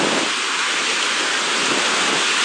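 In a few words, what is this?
ocean waves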